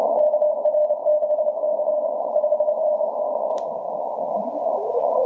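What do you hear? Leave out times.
Morse code (CW) signal heard through an amateur radio receiver on the 30-metre band: steady band hiss through a narrow CW filter.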